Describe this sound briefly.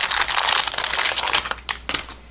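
1992 Topps baseball card wax pack being torn open.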